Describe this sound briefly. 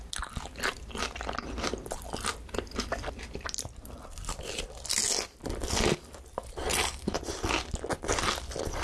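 Close-miked chewing of crispy boneless fried chicken (pa-dak, topped with shredded green onion): a steady run of crunches and bites.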